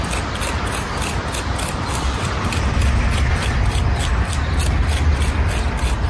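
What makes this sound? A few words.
shears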